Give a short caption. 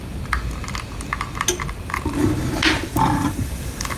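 Espresso dripping and trickling faintly from the portafilter of a Zacconi Riviera lever espresso machine into a small cup, with a few sharp clicks along the way.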